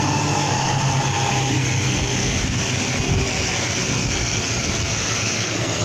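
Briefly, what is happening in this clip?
Speedboat engine running steadily at speed, with water and wind noise, heard from inside the boat.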